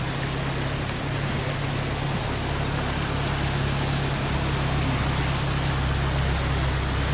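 A vehicle's engine running steadily at low speed while it drives through floodwater, with the continuous rush and splash of water pushed aside by the wheels, slowly growing a little louder.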